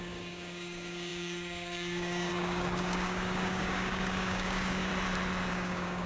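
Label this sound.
rc plane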